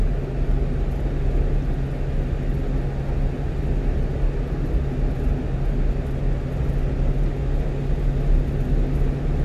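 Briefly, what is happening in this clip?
A one-ton truck cruising at highway speed, heard from inside its cab. The engine hums steadily over continuous tyre and road rumble.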